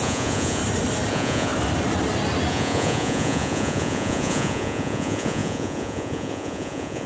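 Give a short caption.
Double-stack intermodal freight cars rolling past close by, their wheels rumbling along the rails.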